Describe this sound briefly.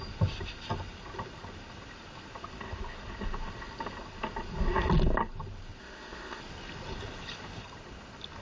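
Kayak paddle dipping and splashing in choppy water, with scattered sharp knocks of the paddle against the hull and some wind on the microphone.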